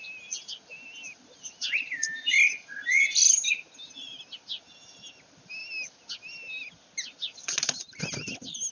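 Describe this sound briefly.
Common kestrels in a nest box.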